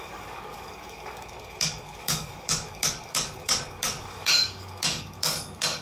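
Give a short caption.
Blacksmith's hand hammer striking a red-hot steel bar on an anvil, drawing out the jaws of a pair of tongs.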